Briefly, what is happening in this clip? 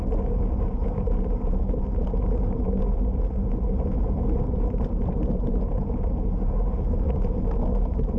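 Gravel bike descending a rough gravel road at speed: a loud, steady rumble of its 700x40C Maxxis Rambler tubeless tyres on gravel and the bike rattling, with wind buffeting the microphone.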